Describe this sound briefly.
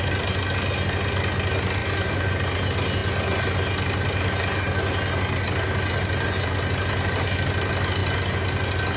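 Water-well drilling rig air-drilling a borehole: its engine and compressor run steadily under load as a heavy, fast-pulsing rumble with a steady high whine above it.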